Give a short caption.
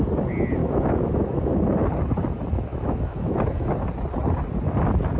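Wind buffeting the microphone: a loud, continuous rushing noise that swells and dips in gusts.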